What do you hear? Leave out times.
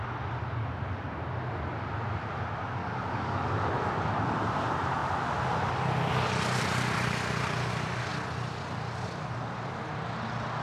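Jet airliner engines running, a steady rushing drone with a low hum that swells and eases slowly.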